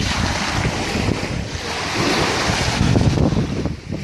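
Small sea waves breaking and washing up on a sandy shore, with wind buffeting the microphone; a brief lull about four seconds in.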